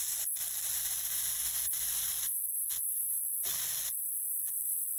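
Beef roast searing in hot vegetable oil in a stainless pan: a steady sizzle that cuts out briefly several times and goes fainter after about four seconds.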